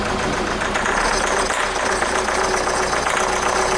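Hyundai Grand Starex diesel engine idling roughly with a rapid clatter, not yet warmed up after its cylinder head was refitted. About a second in the running gets louder and rougher.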